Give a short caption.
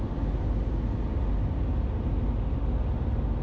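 Steady road and engine noise from inside a moving vehicle at highway speed, with a constant hum over the low rumble.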